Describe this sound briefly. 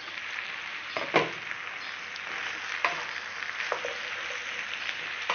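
Sliced potatoes, swede and onion sizzling in a frying pan while a wooden spatula stirs them, with a few light knocks of the spatula against the pan.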